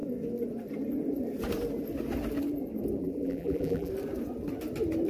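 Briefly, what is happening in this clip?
A flock of fancy domestic pigeons cooing continuously, many low coos overlapping into a steady warbling murmur, with a few short clicks now and then.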